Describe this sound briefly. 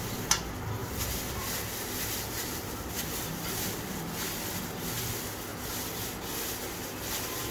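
Disposable plastic gloves crinkling and rubbing as hands squeeze and roll crumbly motichoor boondi mixture into a laddoo, in a steady run of soft rustles.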